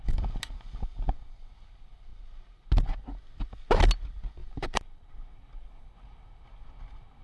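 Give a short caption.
Wind rumbling on an action camera's microphone and water rushing past a windsurf board sailing at speed through choppy sea, broken by repeated sharp knocks as the board slams on the chop.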